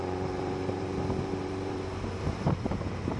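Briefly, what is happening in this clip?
Motorcycle engine pulling through the gears, its pitch climbing in three long rising sweeps with drops between, over a steady rush of wind.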